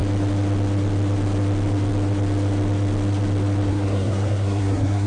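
A loud, steady low hum with a couple of steady higher tones over it, unchanging throughout.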